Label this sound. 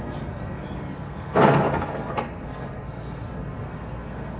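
splash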